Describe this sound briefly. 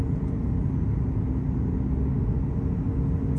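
Cabin noise of a Boeing 737 MAX 8 heard beside its CFM LEAP-1B engine on approach to landing: a steady, loud low rumble of engine and airflow.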